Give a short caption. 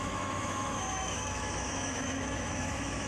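Steady running noise of heavy rail machinery.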